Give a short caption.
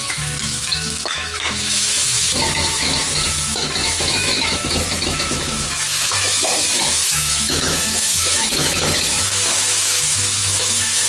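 Minced beef, garlic, chilli and snake beans sizzling hard in a wok over a gas flame on maximum heat, with a metal ladle scraping and clacking against the wok as it is stir-fried.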